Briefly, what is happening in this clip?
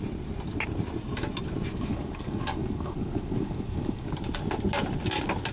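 Small sheet-metal tent wood stove burning: a steady low rumble from the fire with scattered crackles and clicks.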